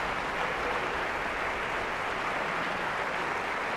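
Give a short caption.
Concert hall audience applauding steadily.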